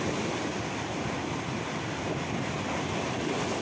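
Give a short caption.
Sea waves breaking and washing over a rocky, pebbly shore, with several louder surges of surf. Wind buffets the microphone.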